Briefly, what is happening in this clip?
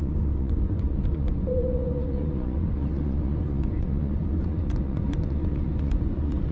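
Steady cabin noise inside an easyJet Airbus A320-family airliner on descent: engine and airflow noise, heaviest in the low end.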